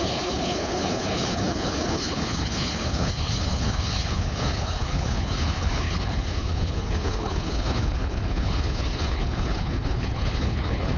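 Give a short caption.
Four-engine Douglas DC-8 freighter's jet engines at takeoff power, a loud steady roar as it rolls down the runway and lifts off.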